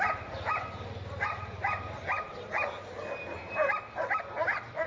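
A dog barking over and over in short, sharp barks, about two to three a second, with no let-up, over a low steady hum.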